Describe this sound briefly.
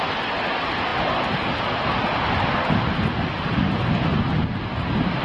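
RS-25 liquid-hydrogen/liquid-oxygen rocket engine firing on a test stand: a loud, steady rushing noise.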